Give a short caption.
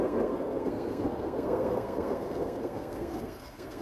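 Wind rush and road noise from a bicycle in motion on a paved road.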